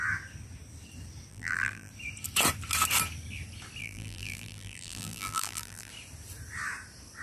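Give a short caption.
Birds calling repeatedly outdoors in short calls, with a few sharp knocks and cracks as a chicken is cut into pieces against a blade.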